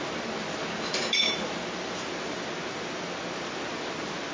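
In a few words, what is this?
frying pan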